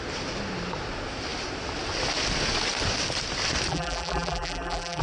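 Leaves and stems rustling and brushing against the camera as someone pushes through dense streamside undergrowth, over the steady rush of a stream. The rustling grows louder and more crackly about halfway through.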